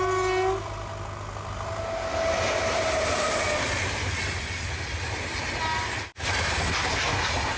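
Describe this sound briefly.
Diesel engines of a JCB 3DX backhoe loader and a rail-wheeled truck running steadily, cut off abruptly several times.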